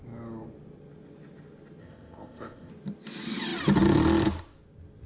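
Cordless drill driving a wood screw into plywood: one loud run of about a second, starting about three seconds in, after a stretch of quieter handling clicks.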